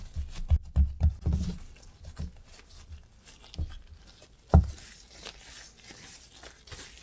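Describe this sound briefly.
Gloved hands working sticky whole wheat bread dough: irregular wet tearing and squishing as it is pulled apart and divided. A few sharp taps of a plastic bench scraper on the cutting board come through the handling.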